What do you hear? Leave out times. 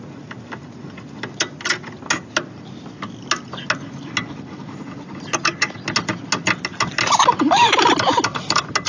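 Scissor jack being cranked down by its hook-ended handle.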